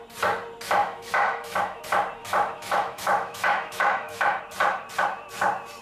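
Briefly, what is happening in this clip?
Kitchen knife slicing an onion on a wooden cutting board, each cut ending in a knock on the board. A few spaced cuts come first.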